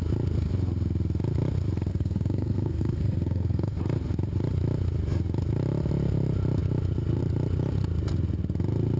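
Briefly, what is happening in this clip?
The single-cylinder four-stroke engine of a 2004 Honda TRX450R quad, heard close up, idling with a rapid, steady pulse and mechanical clatter.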